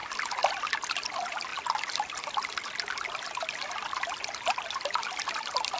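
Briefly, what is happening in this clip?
Shallow stream running over stones: a steady rush of water thick with small splashes and gurgles.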